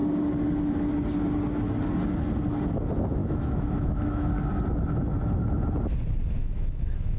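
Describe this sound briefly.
Wind and machinery noise aboard the guided-missile cruiser Moskva at sea.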